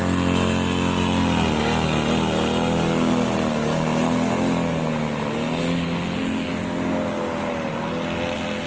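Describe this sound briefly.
Paramotor trike engine and propeller running at full power on takeoff. Its drone wavers in pitch and fades as it climbs away.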